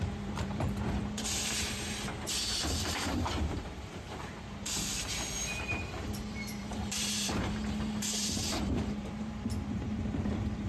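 Refuse truck's Zoeller bin lifter tipping wheelie bins into a Faun Variopress compactor body, over a steady hum from the truck. There are several short bursts of hiss and knocks of plastic bins against the lifter.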